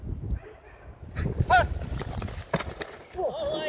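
A dog barking and yelping excitedly as it is sent in on the helper during protection training, with one sharp crack a little before three seconds in.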